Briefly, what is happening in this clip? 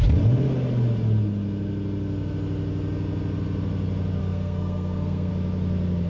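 Jaguar XFR's supercharged 5.0-litre V8 starting up through its quad exhausts.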